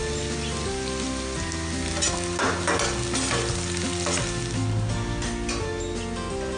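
Garlic cloves, onions and chillies sizzling in hot oil in a stainless-steel kadai. A perforated metal ladle stirs them, scraping and clinking against the pan, with the sharpest clinks about two and a half to three seconds in.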